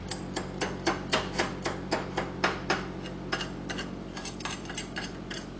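A hand hammer strikes the fresh 6013 stick tack weld at the base of a steel pipe standing on a steel plate, in a quick run of sharp metallic hits, several a second, that stop shortly before the end; afterwards the tack proves to have held. Underneath, the engine-driven welding machine runs steadily.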